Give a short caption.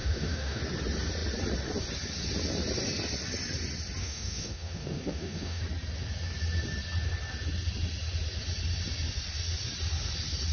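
Coal hopper cars of a freight train rolling past: a steady low rumble with wheel clicks on the rails.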